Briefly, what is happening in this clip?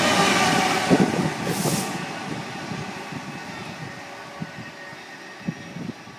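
British Rail Class 66 diesel locomotive, with its two-stroke V12 engine, passing through at speed on its own.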